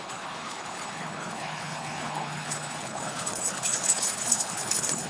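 Dogs running close by on sand: a quick patter of paws and jingling collar tags that starts about four seconds in, over a low steady outdoor background.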